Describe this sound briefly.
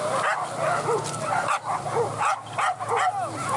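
A pack of leashed boar-hunting dogs yipping and whining continuously in quick, high yelps.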